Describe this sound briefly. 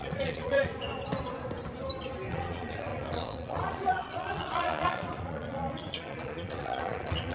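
Basketball game sounds in a gym: a ball bouncing repeatedly on the hardwood court among many short sharp knocks, with players and spectators calling out, all echoing in the large hall.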